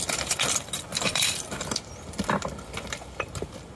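Footsteps on a loose stony path: irregular crunches and light clicks, busier for the first two seconds and then thinning out.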